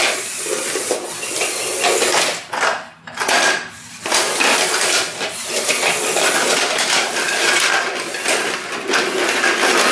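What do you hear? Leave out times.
Remote-controlled LEGO Technic Volvo wheel loader (set 42030) running on its electric motors, with plastic LEGO parts clattering and scraping. The sound cuts out sharply a few times and starts again.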